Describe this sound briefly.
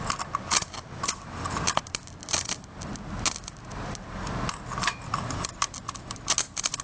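Electric arc from a high-current power-supply lead touched and dragged across motherboard components, crackling and sizzling with rapid irregular snaps throughout, as sparks fly and the board's surface burns.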